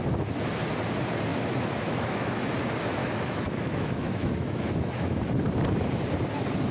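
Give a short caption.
Tornado winds rushing loudly and steadily past a phone's microphone, with heavier gusts surging now and then.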